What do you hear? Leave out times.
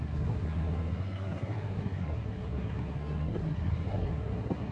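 Caterpillar C13 ACERT diesel engine of a NABI 40-SFW transit bus, heard inside the cabin from the rear seats, running steadily.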